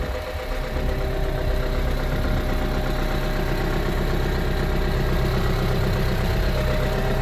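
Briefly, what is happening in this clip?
A 1985 Ford 7610 tractor's four-cylinder diesel engine idling steadily at about 1,000 rpm.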